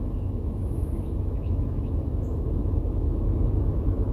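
Low diesel rumble of three Norfolk Southern locomotives working a stack train up a grade, growing slowly louder as the train approaches. A few bird chirps sound over it about one and a half seconds in.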